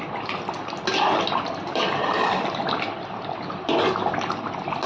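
Metal spoon stirring thick duck curry in a metal pot: about four wet, sloshing strokes with small clicks of the spoon against the pot, over a steady hiss.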